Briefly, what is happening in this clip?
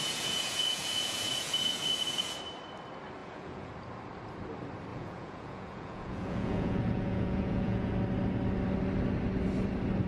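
Airport shuttle bus.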